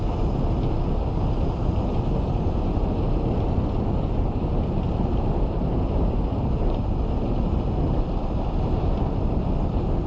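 Steady, loud wind rush over an action camera's microphone while a bicycle rolls along a concrete road, mixed with the hum of its tyres.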